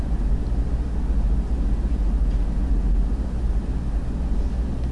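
Steady low rumble of background noise, with no distinct events apart from a couple of faint clicks.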